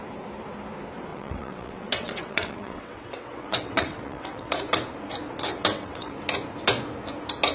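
Sharp metallic clicks and clinks, a dozen or so at an irregular pace starting about two seconds in, as chrome plumbing fittings on a wall-mounted mixer-tap inlet are handled and fitted.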